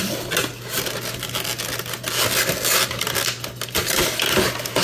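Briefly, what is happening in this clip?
Hands packing a vinyl Funko Pop figure back into its clear plastic insert and cardboard box: irregular clicks, taps and rustles of plastic and card.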